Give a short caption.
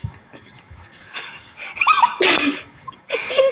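Paper pages and a plastic book cover rustling as a textbook page is turned.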